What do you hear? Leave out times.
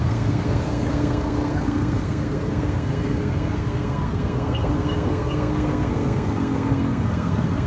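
Traffic wading through a flooded street: a steady wash of water and engine noise.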